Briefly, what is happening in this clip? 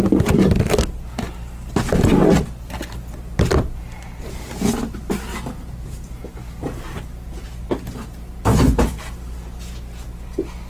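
Shrink-wrapped cardboard trading-card boxes being handled and set down on a table: irregular knocks, thuds and rustling.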